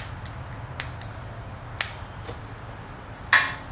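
Small sharp clicks of the leftover line being snipped and handled at a spinning reel's spool, followed by two louder clacks near the end.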